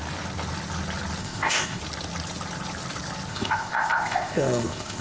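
A pan of tamarind curry simmering with a steady low bubbling. A metal ladle knocks once about a third of the way in, then taps and scrapes against a steel mixer jar several times in quick succession near the end as ground paste is scooped out into the curry.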